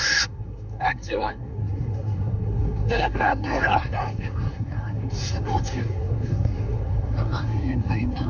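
Steady low rumble of road and engine noise inside a moving car's cabin, with a baby babbling in short high-pitched bursts on and off. A brief hissing noise comes at the very start.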